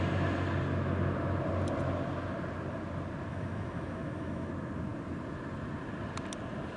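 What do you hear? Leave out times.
Antonov An-124-100's four D-18T turbofans on approach: a steady low jet rumble that slowly fades. A couple of faint ticks are heard.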